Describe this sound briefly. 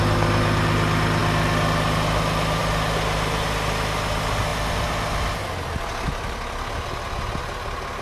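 Peterbilt 337's PACCAR PX-8 8.3-litre diesel idling steadily, its level dipping for a while and coming back.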